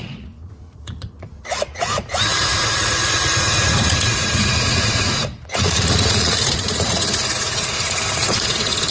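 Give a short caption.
Power drill boring a hole through a clear plastic jar lid.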